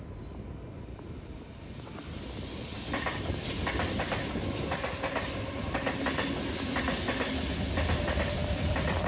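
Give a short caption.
Trains running over the rails.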